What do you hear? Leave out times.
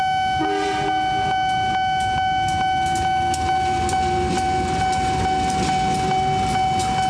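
Railway level-crossing warning signal sounding a steady ringing tone with regular clicks while a train passes.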